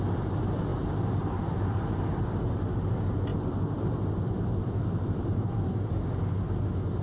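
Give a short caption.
Steady road and engine noise of a car driving at motorway speed, heard inside the cabin, with a constant low hum.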